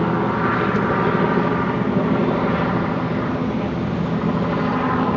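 A steady engine drone with an even, unbroken hum.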